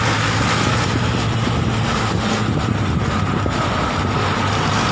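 Steady road traffic noise: vehicles running along the street beside the sidewalk, with a low engine hum underneath.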